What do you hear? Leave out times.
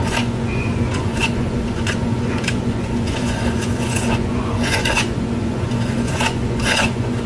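Metal palette knife spreading and scraping modeling paste across a plastic stencil: faint, irregular scrapes and light taps, over a steady low hum.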